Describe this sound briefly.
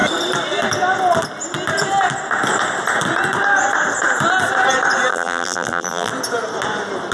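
Basketballs bouncing again and again on a court during a team practice, with voices calling out over the dribbling.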